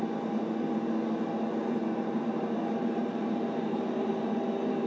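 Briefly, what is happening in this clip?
An audio recording played back over courtroom speakers: a steady, even rumble of noise with a low hum and no voices.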